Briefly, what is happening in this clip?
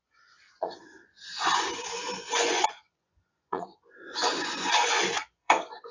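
Wooden shoulder plane with a freshly sharpened blade taking three strokes along the edge of a wooden board.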